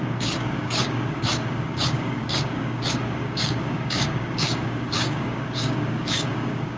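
Nail file rasping against the tip of a fingernail in short strokes, about two a second, filing off the excess nail wrap; the strokes stop about six seconds in.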